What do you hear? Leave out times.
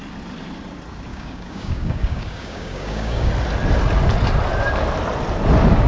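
Gusting wind buffeting the microphone of a moving Segway rider.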